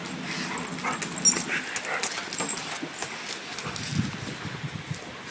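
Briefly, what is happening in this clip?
Two dogs play-wrestling on paving.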